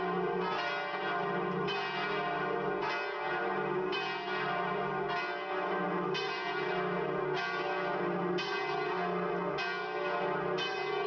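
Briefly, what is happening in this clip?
Full peal of four swinging church bells tuned D, D-sharp, F and G, ringing together in an unbroken run of overlapping strokes over a steady ringing hum. The swing of the two largest bells has been balanced by a bell technician.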